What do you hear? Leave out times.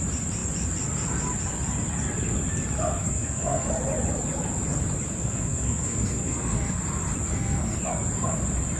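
Dusk ambience: scattered short bird calls and chirps over a steady high-pitched insect drone, with a faint low background rumble.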